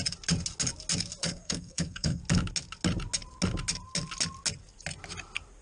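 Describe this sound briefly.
Old diving knife stabbing and chipping at ice frozen in a chicken waterer.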